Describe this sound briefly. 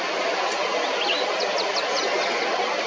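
Morning bush ambience: faint, scattered bird chirps over a steady background hiss.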